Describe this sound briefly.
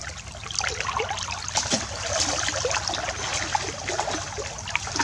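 River water sloshing and trickling around a person wading waist-deep, with many small irregular splashes.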